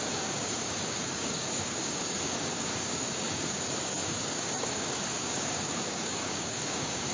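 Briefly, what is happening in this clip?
Waterfall pouring onto rock: a steady, even rushing of falling water, with a constant high hiss above it.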